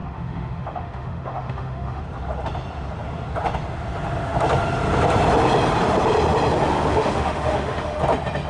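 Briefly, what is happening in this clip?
A KiHa 66/67 diesel railcar set runs past close by.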